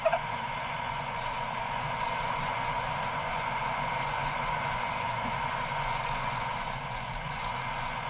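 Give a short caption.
Four-wheel-drive vehicle's engine and running noise as it drives slowly over a rough dirt track.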